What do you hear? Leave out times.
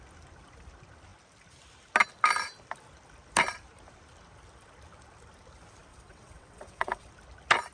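Scattered sharp taps and knocks from gloved hands handling raw beef on a wooden cutting board.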